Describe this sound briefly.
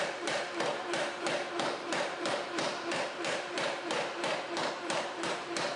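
3B Nazel self-contained air forging hammer pounding a hot stainless steel billet.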